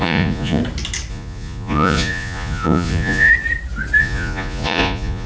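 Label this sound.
whistling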